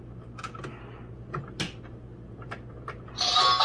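Light plastic clicks as toy coins are pushed one at a time into a toy vending machine's coin slot. About three and a half seconds in, a louder rattling clatter with some ringing.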